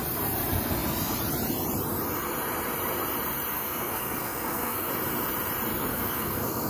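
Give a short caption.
Oxy-fuel brazing torch flame hissing steadily on a copper refrigerant line joint, its tone sweeping down and back up a few times as the flame is moved over the joint.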